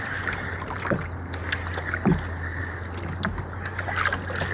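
Spinning reel being cranked to haul up a hooked fish: a few scattered soft clicks and knocks over a faint steady hum and wind hiss.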